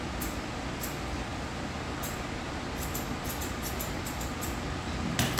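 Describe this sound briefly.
Grooming shears snipping through a dog's coat.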